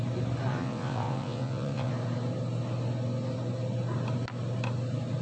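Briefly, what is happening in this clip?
A steady low mechanical hum with hiss over it, and a few light metallic clicks and taps from a ratchet and socket being worked on a belt pulley's bolt.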